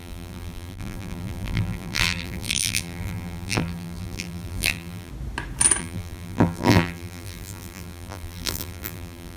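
A watch's snap-on caseback prised off with a case knife: a sharp pop about one and a half seconds in, then a string of light metallic clicks and clinks as the back and the watch are handled.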